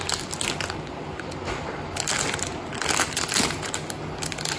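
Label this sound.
plastic wrapper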